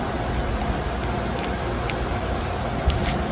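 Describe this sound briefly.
Clear plastic wrapper of a packaged brownie crinkling as it is handled and peeled open.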